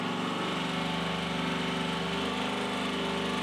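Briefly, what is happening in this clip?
Chevrolet 1500 pickup's engine being run on a chassis dynamometer, its rear tyres turning the rollers.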